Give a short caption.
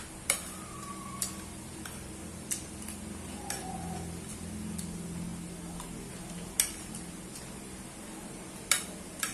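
Spoon clinking and scraping against a plate of fried rice while eating.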